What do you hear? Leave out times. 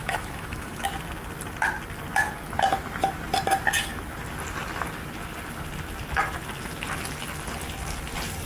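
Chili-paste sauce sizzling softly in a small saucepan, with a wooden spatula and spoon clicking and scraping against the pan and a tuna can.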